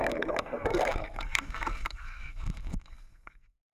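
Loud splashing and churning water in a struggle beside a kayak, with water thrashing and bubbling over a camera microphone that is dunked underwater. It fades out a little after three seconds in.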